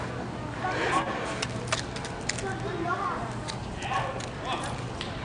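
Indistinct voices talking in a large indoor arena, with scattered light clicks and a steady low hum underneath.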